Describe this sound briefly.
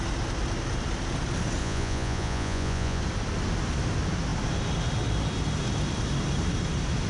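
Heavy stop-and-go road traffic: a steady low rumble of car and truck engines mixed with a Honda ADV 150 scooter's single-cylinder engine running at a crawl.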